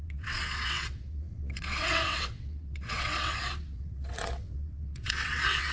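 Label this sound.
file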